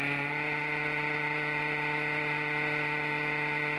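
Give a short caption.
Hitachi (Hikoki) 24cc two-stroke brush cutter engine idling.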